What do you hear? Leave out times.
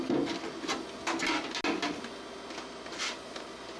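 Galvanized sheet-metal duct being worked by hand.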